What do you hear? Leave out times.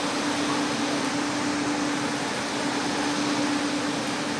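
WAP-7 electric locomotive running slowly in along the platform.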